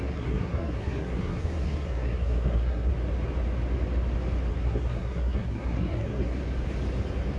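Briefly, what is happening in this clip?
Steady road noise inside a car's cabin while driving on a highway: tyres on asphalt and the engine running.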